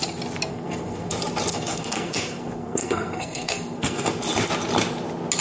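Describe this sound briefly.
Small metal screws dropped one by one into the holes of a quadcopter frame plate, making irregular light clicks and clinks.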